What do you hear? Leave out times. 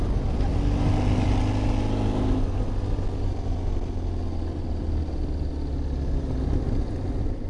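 Motorcycle engine running while riding.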